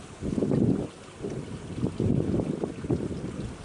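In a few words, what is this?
wind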